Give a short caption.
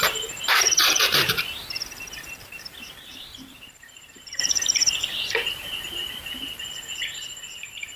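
Night insects chirping and trilling steadily in a high, pulsing chorus.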